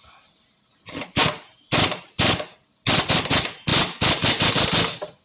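Pneumatic impact wrench hammering in a string of short bursts, closer together in the second half, as it runs bolts down on a VW Karmann Ghia's front beam.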